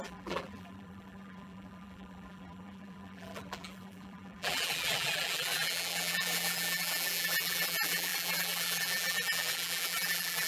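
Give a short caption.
A few clicks and knocks of handling.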